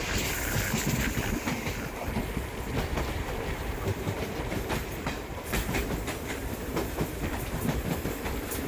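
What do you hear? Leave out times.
Coaches of the Kosi Super Express rushing past close alongside on the adjacent track, heard from the open doorway of another moving passenger train.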